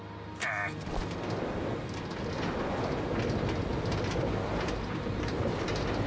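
A short cry about half a second in, then a steady low rumbling noise with scattered crackles.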